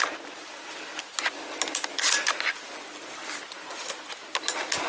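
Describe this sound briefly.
Footsteps through dry forest leaf litter, with irregular sharp snaps and crackles of twigs underfoot.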